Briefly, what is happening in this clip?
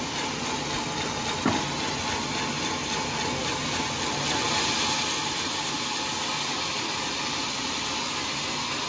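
Sawmill band saw running and cutting through a very large log, a steady hissing noise.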